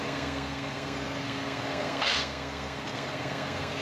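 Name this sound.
air ratchet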